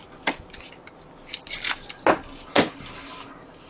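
Trading cards handled with gloved hands: cards sliding and tapping against each other and the table, with scattered sharp clicks, the two loudest a little past the middle.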